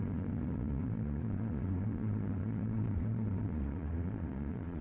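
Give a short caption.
Car engine and road noise heard from inside the cabin while cruising on a highway.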